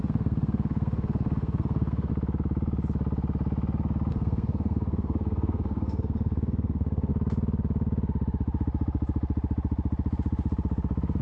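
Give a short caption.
Honda CRF450L's single-cylinder four-stroke engine running steadily as the motorcycle rides a dirt trail, with a few short knocks along the way.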